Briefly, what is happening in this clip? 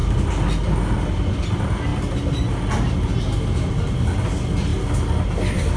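Cabin noise inside a Kawasaki & Nippon Sharyo C751B metro train: a steady low rumble of the train running on the track.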